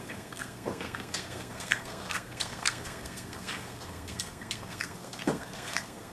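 A person chewing a sauce-covered chicken wing with the mouth close to the microphone: irregular wet clicks and smacks, one louder smack a little before the end.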